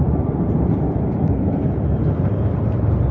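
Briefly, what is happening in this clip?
Steady low rumble of a vehicle's engine and tyres on the road, heard from inside the moving vehicle.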